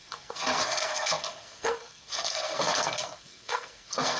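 Popped popcorn being tipped into a pot of melted sugar, rustling and tapping against the pot in several short bursts with light clicks between them.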